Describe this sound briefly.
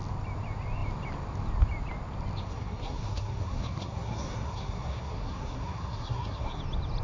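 Small birds chirping and calling in many short notes over a low wind rumble on the microphone.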